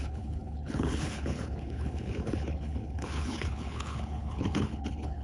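Cardboard scraping and crinkling as the perforated tab strip on a plastic-wrap box lid is pulled out by hand, in several short strokes.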